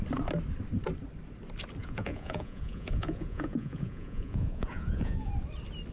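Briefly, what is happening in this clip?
A plastic bucket and its lid being handled: a run of sharp knocks and clicks over a low wind rumble on the microphone.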